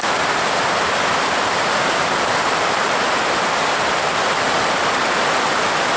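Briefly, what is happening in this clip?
Rushing water of a clear mountain river running over a rocky bed and rapids, a steady, even rush.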